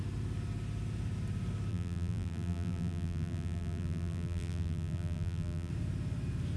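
A steady low mechanical hum that holds level and pitch throughout, with no nail firing or other sudden sounds.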